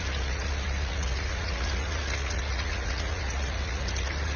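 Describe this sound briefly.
Heavy rain and fast-flowing floodwater rushing across a road: a loud, steady noise with a strong low rumble underneath.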